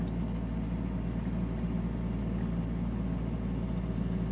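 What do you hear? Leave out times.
Kubota U25 mini excavator's diesel engine running steadily.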